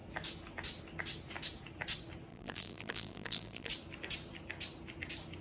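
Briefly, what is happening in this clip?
Close-microphone crackling of hair being handled and scrunched, a dense run of quick, crisp clicks, over a faint steady hum.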